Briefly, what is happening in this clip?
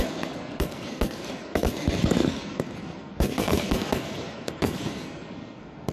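Aerial fireworks going off.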